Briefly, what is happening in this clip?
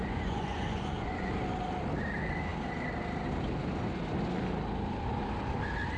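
Honda GX200 single-cylinder four-stroke kart engine running hard, its pitch rising and falling as the kart brakes and accelerates through corners. Tyres squeal briefly several times in the turns.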